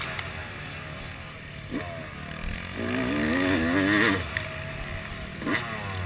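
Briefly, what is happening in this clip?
Yamaha YZ250 two-stroke motocross engine revving up and down in repeated surges as the rider works the throttle and gears.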